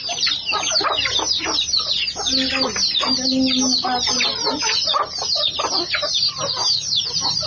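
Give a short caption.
Backyard chickens feeding: hens clucking in short calls over a constant dense, high-pitched chirping.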